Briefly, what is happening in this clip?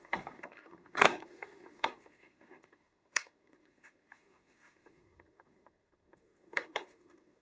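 Metallic clicks and clacks of a Baikal IZh-18 single-barrel break-action shotgun being worked by hand: the breech opened and closed, and the lever and trigger clicking as the striker is decocked. The clicks come singly or in short clusters.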